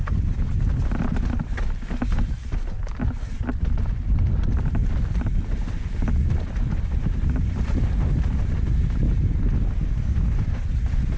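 Wind rushing over the microphone of a mountain bike descending at speed, under a steady low rumble, with scattered clicks and knocks from the bike rattling over rough ground.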